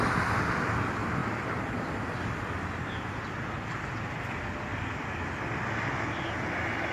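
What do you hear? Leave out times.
A road vehicle passing close by.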